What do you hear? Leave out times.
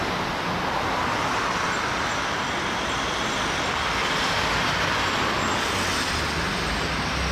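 Steady road traffic on a multi-lane city avenue: a continuous hiss of tyres and engines.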